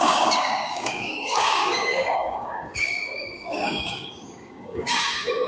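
Badminton doubles play in a large hall: sharp racket strikes on the shuttlecock and the short squeaks of shoes on the court.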